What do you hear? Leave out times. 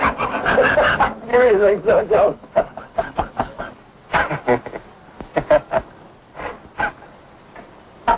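Two men laughing and yelling in loud, broken bursts.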